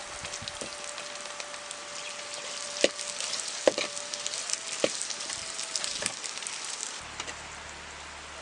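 Chopped onions frying and sizzling in a clay pot over a wood fire, with sharp knocks of a wooden spoon against the pot as they are stirred. The sizzle falls to a softer hiss a little after seven seconds in.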